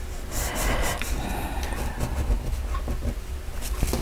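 Hands pressing and rubbing washi tape down onto a paper card: soft, irregular rubbing and rustling of paper, with a few faint small ticks.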